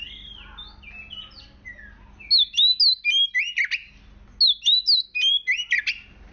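Oriental magpie-robin singing: a few soft chirps, then two loud, nearly identical phrases of sharp whistled notes, each about a second and a half long.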